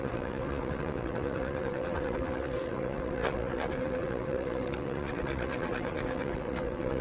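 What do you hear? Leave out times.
Black marker scratching on paper in quick back-and-forth strokes, colouring in a drawn shape.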